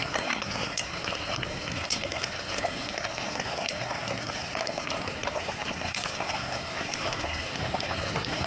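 Crab curry in coconut milk boiling in a metal pot over a wood fire: a steady bubbling hiss with irregular sharp pops.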